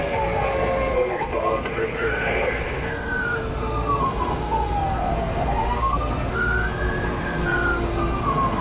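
Fire engine siren wailing, rising and falling slowly in long sweeps about four seconds apart, heard from inside the truck's cab over steady engine and road rumble.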